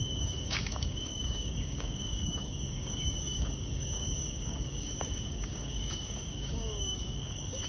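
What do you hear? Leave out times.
Steady high-pitched insect drone of a tropical forest, with the light, regular footsteps of someone walking on a paved path.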